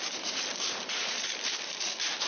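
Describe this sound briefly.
Surf breaking and washing back over a shingle beach: a steady hiss full of small crackles from the rolling pebbles.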